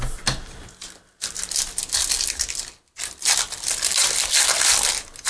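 A foil trading-card pack being torn open and crinkled by hand, in two bursts of crackling from about a second in. A few low knocks and thuds of handling come before it.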